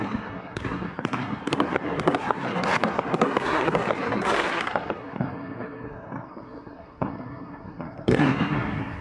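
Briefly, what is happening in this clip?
Fireworks going off.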